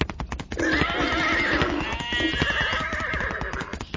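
Horse whinnying: one long quavering neigh of about three seconds. It is preceded by rapid, even clicking in the first second.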